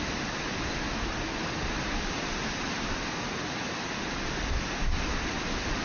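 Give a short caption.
Steady rush of whitewater pouring over a low waterfall and through rapids, with a few brief low thumps.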